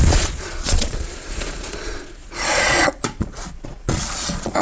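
Packaging being handled: a plastic bag rustling and polystyrene foam inserts knocking and scraping in the cardboard box, with irregular thumps and a few sharp clicks. A short grunt near the end.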